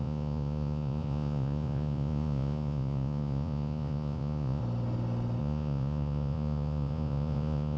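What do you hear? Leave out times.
Single-engine propeller aircraft's engine and propeller droning steadily in cruise, heard from inside the cockpit.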